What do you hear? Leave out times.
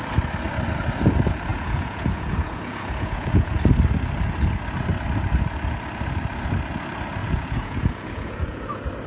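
Engine of a well-drilling rig running steadily with an uneven low rumble, while plastic casing pipe is lowered into the borehole.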